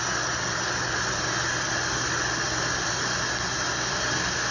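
CNC lathe running with its spindle turning a bronze shaft held in a collet and supported by the tailstock: a steady machine hum and hiss. A faint tick comes about three and a half seconds in.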